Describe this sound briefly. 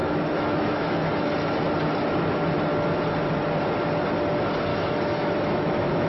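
Sawdust pellet production line running.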